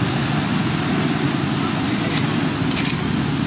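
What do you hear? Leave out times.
Outdoor ambience: a steady low rumble like distant engines.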